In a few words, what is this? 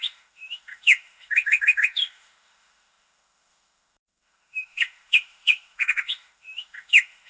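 bird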